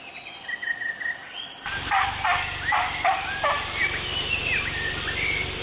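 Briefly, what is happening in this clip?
Forest birds chirping and whistling over a steady high insect drone.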